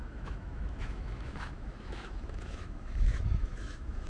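Footsteps crunching on packed snow and ice at a walking pace, about two a second, over wind buffeting the microphone in a low rumble that swells loudest a little after three seconds in.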